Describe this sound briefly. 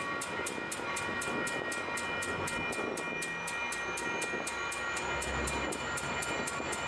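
Metra diesel commuter locomotive coming out of a tunnel, its bell ringing rapidly and evenly throughout.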